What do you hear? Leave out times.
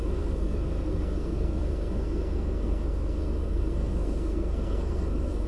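Steady low rumble inside a car's cabin while the car idles at a standstill.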